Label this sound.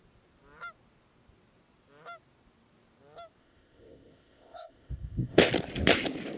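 goose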